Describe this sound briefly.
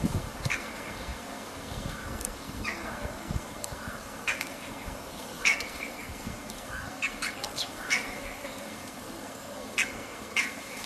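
Scattered short calls from a flock of corvids (rooks, jackdaws and crows) feeding.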